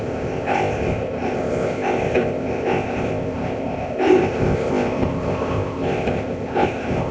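Two Ford Mustangs revving their engines hard at the same time, with rapid repeated throttle blips that come about every half second. There is a brief dip about three and a half seconds in.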